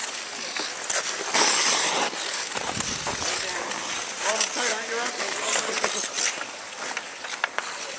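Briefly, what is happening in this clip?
Ice hockey skate blades scraping and carving on outdoor rink ice, a steady hiss, broken by sharp clacks of sticks and puck.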